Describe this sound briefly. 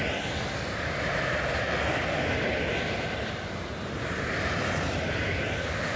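Motorway traffic: cars passing at speed one after another, each a rush of tyre and engine noise that swells and fades, over a steady hum of more distant traffic.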